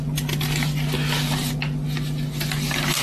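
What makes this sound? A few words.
paper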